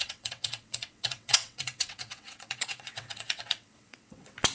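Fingers clicking and tapping on the front-panel buttons of a ddrum4 SE drum module: a quick, irregular run of about twenty sharp clicks, then a pause and a single louder click near the end.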